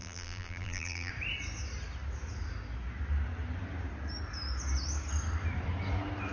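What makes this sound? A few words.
songbird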